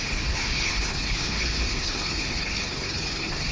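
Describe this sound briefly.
Go-kart engine running under throttle, heard from the kart itself together with rushing wind and road noise.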